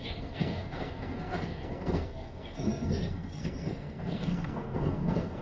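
Running noise of a 681 series limited express electric train heard from inside the passenger car: a steady low rumble with scattered clicks from the wheels and track.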